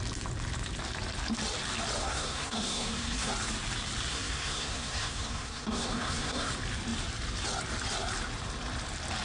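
Ground chilli paste with shallots, garlic and shrimp paste sizzling in oil in a stainless-steel wok while a metal spatula stirs and scrapes it, with a few sharp clinks of spatula on wok, the loudest about two and a half and five and a half seconds in. The paste is being fried until the oil separates from it.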